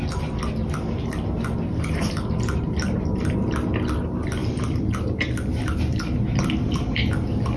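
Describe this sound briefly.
Small dog lapping water from a bowl: a quick, steady run of wet laps, the sign of a very thirsty dog drinking.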